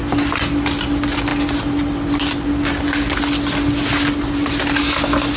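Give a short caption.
Paper cards and stickers being shuffled and handled: scattered soft rustles and light taps, with a faint steady hum underneath.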